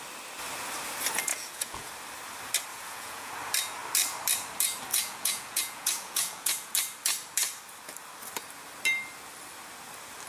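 Hand hammer striking a heated steel patch plate on a Peter Wright anvil, bending the plate over the anvil's edge. A few scattered blows come first, then a steady run of about three blows a second, and one louder blow near the end rings on.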